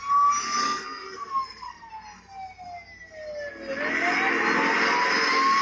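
Police car siren wailing through a TV speaker: it rises, slides slowly down for about three seconds, then rises again. Loud bursts of car engine and tyre noise come near the start and again from about three and a half seconds in, the loudest part.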